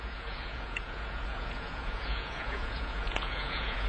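Steady hiss with a low hum underneath from an open broadcast audio feed, with a faint tick about a second in.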